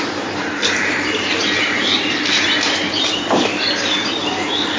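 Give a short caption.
Close-up eating sounds: wet chewing and mouth smacks, with fingers mixing rice and fish on a steel plate, heard as scattered soft clicks.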